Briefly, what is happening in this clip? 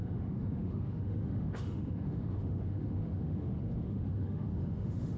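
Steady cabin noise of an Airbus A320 descending on approach: a low, even rush of engines and airflow with a thin steady tone running through it, and a couple of faint clicks.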